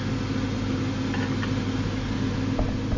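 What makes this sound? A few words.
air fryer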